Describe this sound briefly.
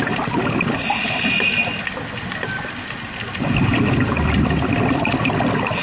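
Scuba diver breathing through a regulator underwater: a short hiss on each inhale.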